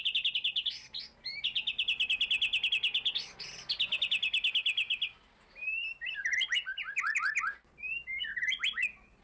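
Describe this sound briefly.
White-rumped shama singing loudly. It starts with varied whistled phrases that swoop up and down.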